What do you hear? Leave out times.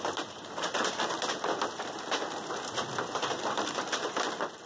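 Rain falling in a storm.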